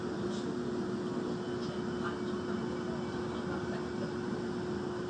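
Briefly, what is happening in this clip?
Daejeon Metro Line 1 train running through a tunnel: a steady rumble and hiss of the wheels on the rails with a steady hum, and a few faint clicks.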